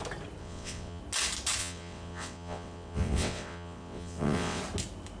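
Irregular clicks and knocks of kitchen things being handled and set down, the sharpest about one and a half seconds in, with two duller thuds later on.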